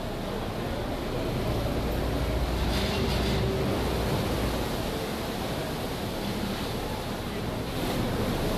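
Rough sea surging against rocks and a moored boat's hull: a steady rush of churning water, with waves breaking a little louder about three seconds in and again near the end.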